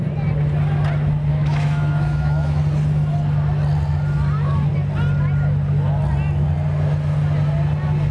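Engines of demolition derby cars and a Cat skid steer loader running in a steady, unbroken low drone, with scattered voices from the crowd.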